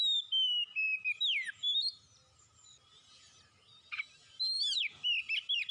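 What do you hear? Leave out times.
Oriental magpie-robin (kacer) singing.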